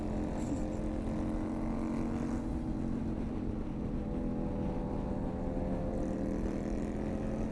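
Motorcycle engine running at a steady cruising speed on the road, with wind rushing over the microphone.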